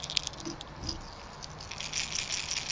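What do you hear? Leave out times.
Internal rattles of two topwater popper lures, a Megabass Pop Max and a River2Sea Bubble Walker, shaken by hand to let their knock be heard: a fast run of clicking, a short pause.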